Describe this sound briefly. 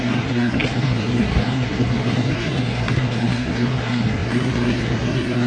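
A steady low mechanical hum from a running appliance or fan, with a few faint soft ticks from hands pressing stuffing into raw chicken breasts.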